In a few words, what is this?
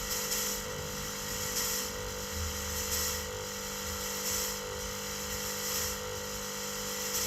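fogging machine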